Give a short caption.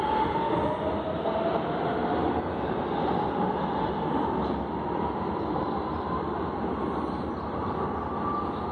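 Metro train departing a station.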